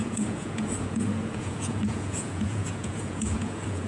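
Chalk writing on a chalkboard: faint scraping strokes with short taps where the chalk meets the board, the sharpest about three and a half seconds in.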